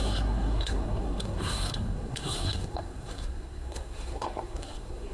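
Knife scraping the tough skin off a ridged luffa gourd in short strokes, then a few sharp clicks and knocks as pieces of cut gourd are handled and dropped into a bowl.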